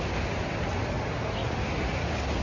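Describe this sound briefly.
Steady rushing noise of wind on the microphone mixed with waves washing against a rocky shore.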